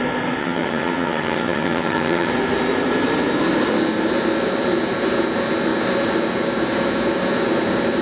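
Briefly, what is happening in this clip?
1000-litre container mixer's electric drive motor and gearbox running steadily through a timed mixing cycle: a loud, even machine whine with a high steady tone.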